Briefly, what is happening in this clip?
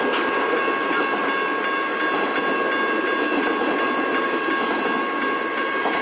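Double-stack intermodal freight train rolling past at close range: a steady, loud noise of the well cars running over the rails. Steady high-pitched tones sound throughout.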